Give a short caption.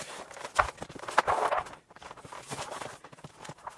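Shuffling footsteps with irregular knocks and scrapes as a tall water heater tank is rocked and walked across the floor by hand.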